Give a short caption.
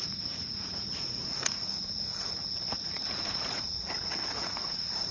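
A steady high insect trill throughout.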